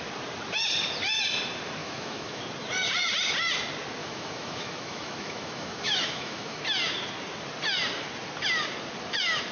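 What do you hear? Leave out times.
Parakeets calling.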